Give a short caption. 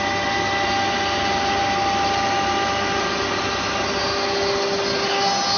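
CNC router running: a steady high whine over a steady mechanical drone, holding level throughout.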